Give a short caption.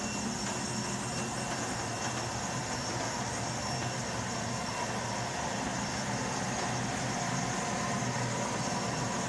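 Cyclotherm boilers running: a loud, steady mechanical roar with a low hum and a thin, constant high whine.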